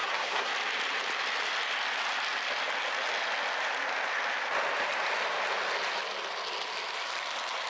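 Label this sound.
model train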